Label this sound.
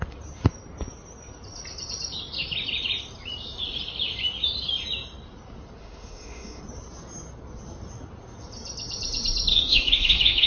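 bird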